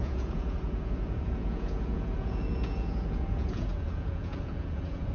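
Scania K230UB bus's five-cylinder diesel engine running under way, heard from inside the passenger cabin as a steady low drone. The engine note changes and eases slightly about three and a half seconds in.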